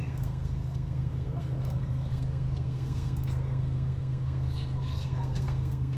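A steady low hum, with a few faint clicks and indistinct voices over it.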